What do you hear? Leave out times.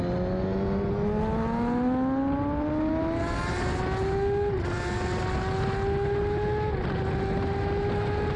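2014 Kawasaki ZX-10R's inline-four engine heard on board at track speed.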